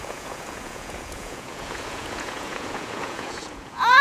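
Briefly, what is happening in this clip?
Liquid poured onto hot mussels in a steel cauldron over a wood fire, sizzling.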